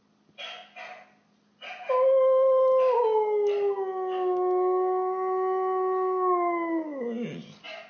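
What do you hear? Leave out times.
Husky howling: two short yelps.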